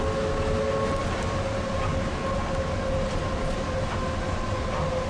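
Tateyama Tunnel Trolleybus running steadily in its tunnel: a continuous low rumble of tyres and drive, with a held whine from its VVVF inverter-driven AC traction motor that drifts slightly lower.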